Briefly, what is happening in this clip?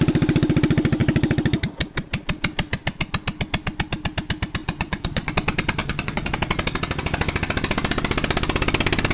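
1952 Wisconsin AHHD single-cylinder air-cooled engine running a Devilbiss four-cylinder two-stage compressor pump, charging the tank as the pressure gauge climbs.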